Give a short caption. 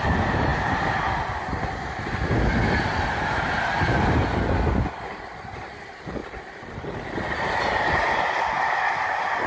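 Freight train of car-carrier wagons passing through a station at speed.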